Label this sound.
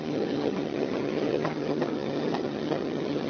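steam train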